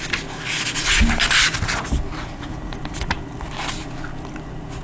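Paper pages of a book being handled and turned: soft rustling and small clicks, with the loudest rustle about a second in.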